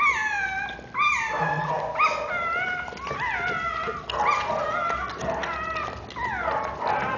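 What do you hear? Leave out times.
Newborn American Pit Bull Terrier puppies squealing and whimpering over and over: short, high cries that drop in pitch, one after another.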